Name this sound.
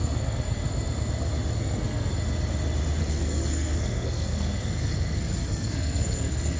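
diesel locomotive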